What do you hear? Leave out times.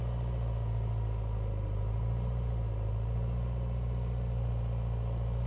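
JCB 3DX backhoe loader's diesel engine running steadily as it pushes soil with its front loader bucket.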